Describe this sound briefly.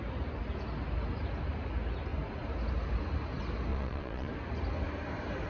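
Steady low rumble of passing road vehicles, with no distinct strokes or tones.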